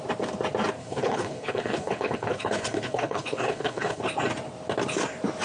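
Ballpoint pen writing on paper: quick, irregular scratches and taps as letters and numbers are stroked out, with a faint steady hum underneath.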